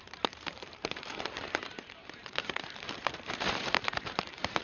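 Light rain: scattered raindrops ticking close to the microphone over a steady hiss of rain, the hiss growing stronger about three and a half seconds in.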